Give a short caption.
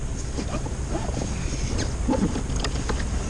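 Off-road vehicle running with a low engine rumble and scattered knocks and rattles.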